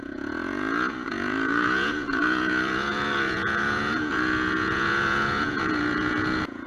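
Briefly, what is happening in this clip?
Honda XR250R enduro motorcycle's single-cylinder four-stroke engine revving up and down under way on a rough dirt trail, with the bike clattering over the ground.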